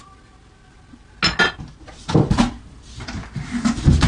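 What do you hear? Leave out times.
Porcelain cups clinking and knocking as they are lifted out of a foam-lined cardboard box and set down.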